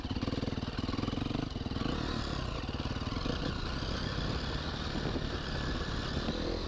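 Dirt bike engine running under throttle as it is ridden along a motocross track, the revs rising and falling.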